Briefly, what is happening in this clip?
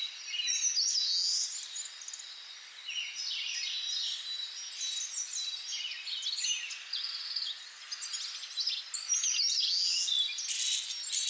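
Many birds chirping and calling, overlapping throughout.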